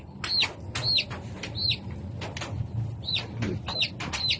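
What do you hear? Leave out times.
Newly hatched chicks peeping over and over.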